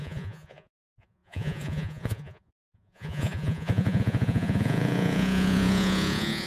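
Small engine revving in three edited clips, cut off sharply into silence between them; the last and longest clip climbs in pitch and holds at high revs before easing off.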